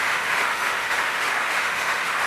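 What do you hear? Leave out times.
Large audience applauding without a break, a long ovation.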